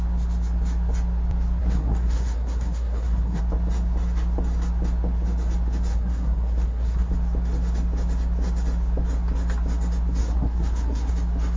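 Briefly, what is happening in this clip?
Marker pen writing on a large paper chart on a wall: a quick, uneven run of short scratchy strokes as words are written. A steady low hum runs underneath.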